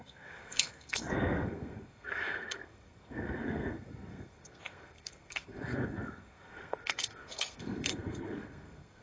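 Ceramic tile work surface being slid and turned on the table by hand: several soft scrapes about a second long, with a few light clicks near the end.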